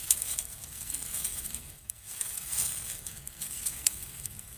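Scattered small clicks and rustling of hands working through dry leaf litter while picking and trimming mushrooms, over a steady high hiss and a low wind rumble.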